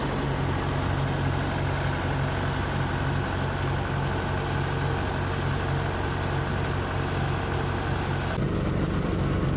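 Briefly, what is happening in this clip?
Kubota DC93 combine harvester's diesel engine running steadily while the machine crawls on its tracks through mud.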